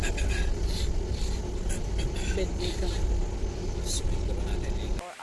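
A car driving over a rough dirt track, heard from inside the cabin as a loud, heavy low rumble of engine and road. It cuts off suddenly near the end.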